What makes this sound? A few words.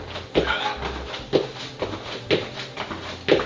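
footsteps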